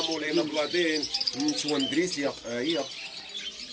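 Many caged pet birds chirping together, with people's voices talking underneath.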